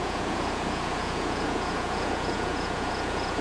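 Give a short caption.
Crickets chirping in a steady, even rhythm over a constant hiss of background noise.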